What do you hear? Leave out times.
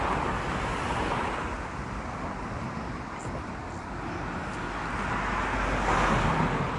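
Road traffic.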